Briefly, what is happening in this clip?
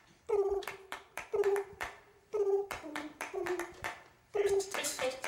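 An a cappella vocal-play performance starting up.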